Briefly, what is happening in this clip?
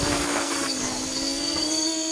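Electric motors and propellers of a Spidex multirotor drone, heard from its onboard camera, humming steadily with the pitch shifting slightly as the throttle changes.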